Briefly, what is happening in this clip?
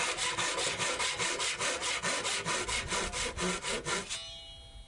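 Pull saw cutting into an ash block held in a vise, in fast back-and-forth strokes.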